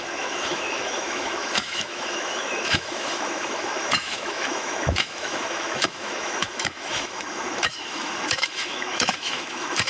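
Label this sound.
hoe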